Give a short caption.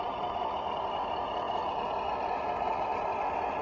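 1/10-scale RC crawler's 550-size electric motor and drivetrain whining as the truck drives through sticky mud, the pitch wavering with the load.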